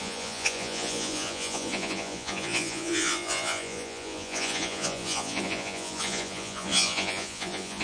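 Metal spatula stirring and scraping around a kadhai of boiling gravy, with scattered clicks against the pan over a steady bubbling hiss.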